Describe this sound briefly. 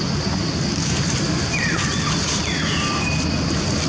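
Forest ambience: a steady high-pitched drone over a low rumble.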